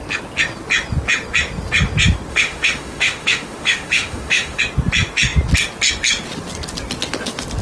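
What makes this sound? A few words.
duck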